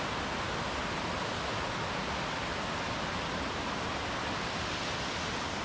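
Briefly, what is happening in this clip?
Steady, loud rush of fast-flowing water tumbling over rocks.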